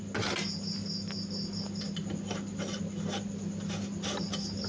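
Small metal clicks and light scraping as a sewing machine's hook is fitted back into place underneath the machine, with one sharper click about half a second in.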